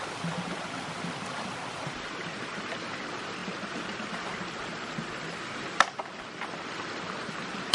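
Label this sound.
stream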